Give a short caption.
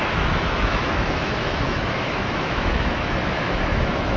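Airliner engines running at an airport.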